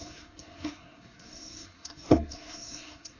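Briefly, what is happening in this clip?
A hand rubbing and crumbling flour, ghee and curd together in a stainless steel bowl, making soft repeated swishes.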